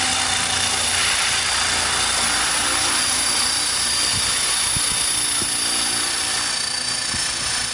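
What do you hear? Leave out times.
Electric GAUI 550 RC helicopter in flight, its motor and drive giving a steady high whine over the rotor noise.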